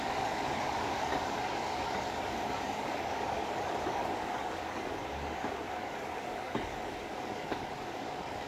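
Passenger train carriage running along the track with a steady rumble, and two sharp clicks of the wheels crossing rail joints about a second apart near the end.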